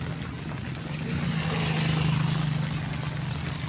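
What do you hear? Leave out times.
Road traffic: vehicle engines running and cars passing.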